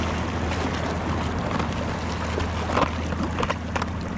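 Small waves washing and splashing against shore rocks over a steady low rumble, with a few light knocks around the middle.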